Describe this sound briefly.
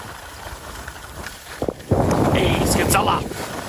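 Wind buffeting the phone's microphone while skiing downhill, a rough, rumbling rush with the hiss of skis on packed snow.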